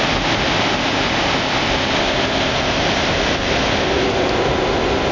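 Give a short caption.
A steady, even background noise with a low rumble, like open-line hiss on a remote video link.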